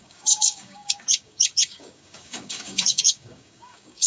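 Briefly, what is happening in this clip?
White-eye (pleci daput) calling in short, very high chirps in scattered bursts.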